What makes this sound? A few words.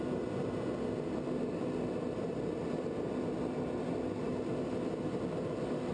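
air compressor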